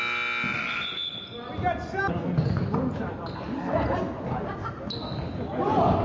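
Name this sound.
buzzer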